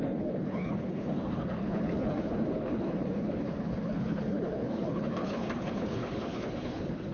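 Wind rushing over the ride camera's microphone, with the rumble of a B&M inverted roller coaster train (Montu) running at speed through its course; a steady, loud rushing roar.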